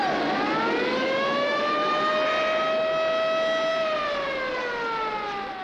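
Emergency vehicle siren wailing: its pitch climbs for about three seconds, holds briefly, then falls away over the last two seconds.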